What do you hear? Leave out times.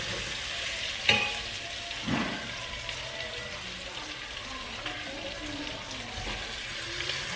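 Beef frying and sizzling in a stainless steel pot as it is stirred with a wooden spoon, with occasional sharp knocks and scrapes of the spoon against the pot.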